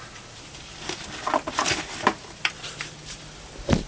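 Handling noises of tools and a boat alternator on a worktable: a scatter of light clicks and knocks, then one louder knock near the end.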